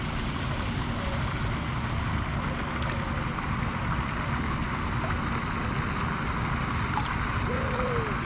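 Steady rushing and splashing of water from a pond fountain, with a low rumble of wind on the microphone.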